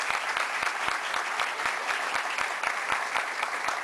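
Audience applauding a deciding men strike in a kendo match, with sharp individual claps close by over the general clapping.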